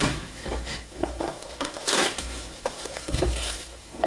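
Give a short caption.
Plastic shrink wrap crinkling and tearing as it is pulled off a trading-card box, with the cardboard box knocked and handled.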